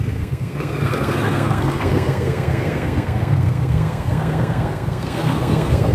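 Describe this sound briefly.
Small sea waves breaking and washing up on a sandy shore in rising and falling surges, with wind rumbling on the microphone.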